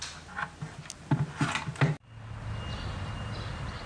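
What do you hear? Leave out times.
Plastic clicks and knocks of an old corded telephone handset being handled.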